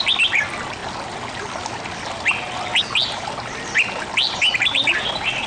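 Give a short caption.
Songbirds singing many short, falling chirps in quick succession over a steady babbling of flowing water.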